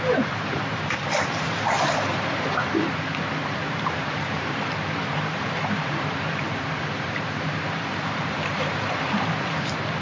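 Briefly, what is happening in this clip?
Fast river current rushing past a rocky bank, a steady noise throughout.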